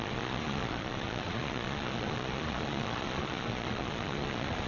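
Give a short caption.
Waterfall in flood: a steady, unbroken rush of floodwater pouring over the falls.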